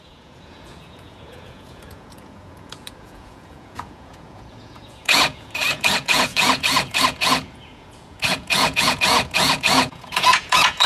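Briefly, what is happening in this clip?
Cordless impact driver running screws into cedar boards in four runs of quick, stuttering bursts, with quiet pauses between the runs.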